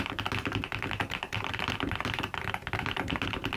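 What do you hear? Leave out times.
Fast, continuous typing on a 75% mechanical keyboard: a dense, unbroken stream of keystroke clacks with no pauses.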